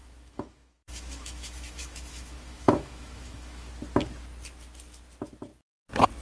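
Hands handling a skinned squirrel and chopped vegetables in a glass baking dish: about five light knocks and taps over a faint steady hum, with the sound dropping out briefly twice.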